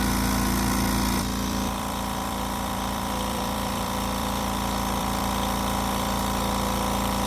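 Kobalt Quiet Tech 4.3-gallon air compressor running steadily as its pump fills the tank after a check valve repair. It is quiet for a compressor, and the hum drops slightly about one and a half seconds in.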